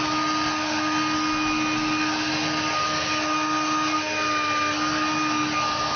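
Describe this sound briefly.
Electric heat gun running steadily, a rush of blown air over a constant low motor hum and a higher whine.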